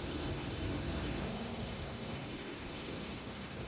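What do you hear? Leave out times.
Steady high-pitched chorus of summer insects, cicadas and crickets, droning without a break.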